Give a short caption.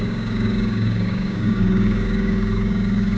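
Engine of an Avant 218 compact articulated loader running at a steady, constant speed while the loader grades soil.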